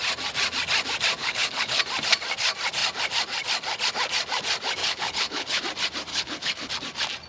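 Hand saw cutting wood in quick, even strokes, about five a second, stopping just before the end with a sharp click.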